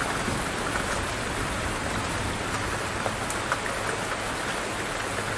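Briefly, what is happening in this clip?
Heavy rain falling steadily, a dense even hiss of drops.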